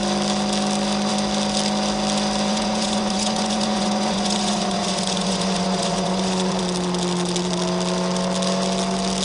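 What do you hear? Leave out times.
Motorcycle engine running at a steady road cruise, its hum drifting gently up and down in pitch with the throttle, under a constant hiss of wind and road noise.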